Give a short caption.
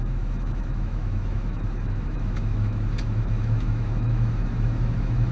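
A car's engine and tyres, a steady low rumble heard from inside the cabin through a windscreen-mounted dash cam as the car moves slowly.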